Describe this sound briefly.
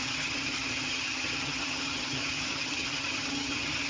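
Suzuki Katana motorcycle with a Super Combat aftermarket exhaust cruising at a steady speed, its engine note holding one even pitch throughout, mixed with a constant rush of wind and road noise.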